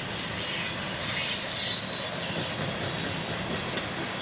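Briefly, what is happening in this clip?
Freight train of steel-coil flatcars rolling past: a steady rumble and clatter of wheels on rail.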